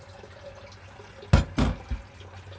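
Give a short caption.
A pot of miso soup simmering on a gas stove: a steady bubbling, broken by a few clinks and knocks of utensils against the pot.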